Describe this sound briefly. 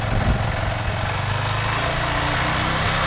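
Honda Dream Yuga's 110 cc single-cylinder four-stroke engine idling while its carburettor is set for mileage.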